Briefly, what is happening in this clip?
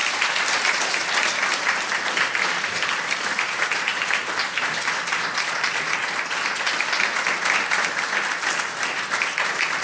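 Audience applauding.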